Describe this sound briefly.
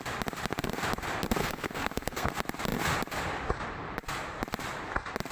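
Daytime aerial fireworks: loud shell bursts, each fading away.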